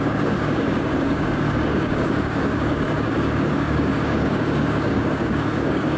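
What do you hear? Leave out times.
A boat engine running steadily: a constant low hum under an even rushing noise, with no change in speed.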